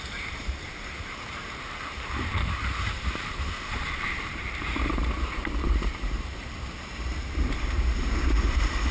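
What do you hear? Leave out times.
Snowboard sliding over packed snow.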